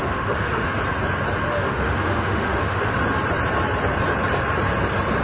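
Old tractor engine running steadily at low speed as the machine drives slowly past, with a fine low-pitched firing pulse under a noisy mechanical clatter.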